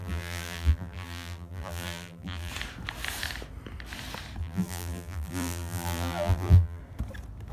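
Hands handling a shrink-wrapped cardboard box: the plastic wrap rustles in repeated swishes, with a few light knocks.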